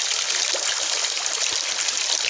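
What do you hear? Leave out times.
Water of a small rock waterfall splashing and trickling steadily into a garden koi pond: an even, unbroken patter of fine splashes.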